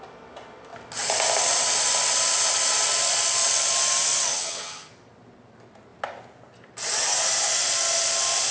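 Small cordless electric screwdriver running in two steady spells of a few seconds each, about two seconds apart, as it backs out the two small Phillips screws holding the plastic lid of a grease-system timer. A small click falls between the two runs.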